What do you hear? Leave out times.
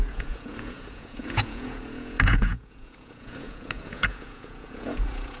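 Off-road dirt bike engine running under changing throttle, its pitch rising and falling, with sharp knocks, thumps and clatter from riding over rough ground.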